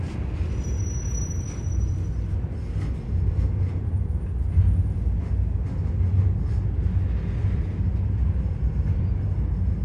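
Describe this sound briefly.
Freight train rolling past: a steady low rumble with a few faint clicks from the wheels and cars.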